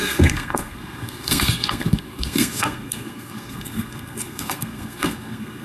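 Handling noise from a handheld camera being picked up and moved: a handful of irregular sharp clicks and light knocks, the loudest right at the start and about a second and two and a half seconds in.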